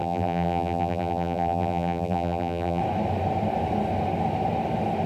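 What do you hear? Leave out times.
Steady background hiss and hum with no distinct footfalls or other events.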